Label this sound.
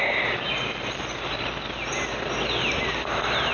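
birds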